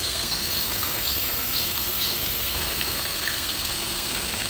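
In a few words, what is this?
insects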